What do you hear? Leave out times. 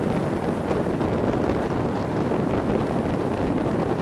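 Steady running noise of a railway passenger coach travelling at speed, wheels rumbling on the rails, with wind buffeting the microphone at the open coach window.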